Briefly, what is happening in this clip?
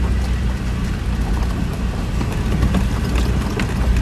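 Toyota 4Runner creeping along a gravel dirt road, heard from inside the cabin: a steady low rumble of engine and tyres, peppered with many small clicks and crackles of gravel under the tyres.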